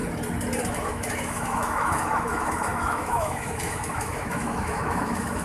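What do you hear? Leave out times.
Steady low rumble of tyre and engine noise heard from inside a vehicle travelling at speed on a highway.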